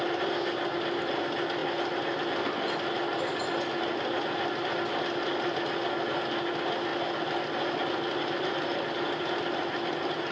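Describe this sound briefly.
Cincinnati machine hobbing the teeth of a steel motorcycle front sprocket, its drive and cutter running with a steady hum.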